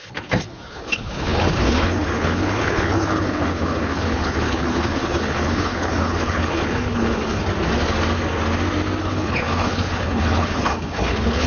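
DeWeze hay truck's engine running steadily, coming in loud about one and a half seconds in after a few light clicks and knocks.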